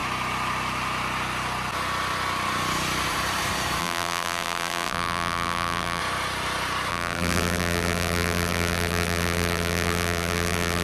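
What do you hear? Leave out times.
DuroStar DS4000WGE generator-welder engine running steadily.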